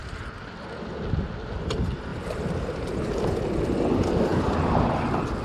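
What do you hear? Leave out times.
Wind buffeting the microphone of a moving bicycle, with tyre and road noise over cracked concrete.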